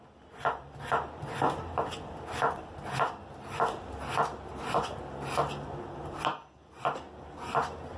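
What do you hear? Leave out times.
Kitchen knife slicing raw potato into thin rounds on a bamboo cutting board.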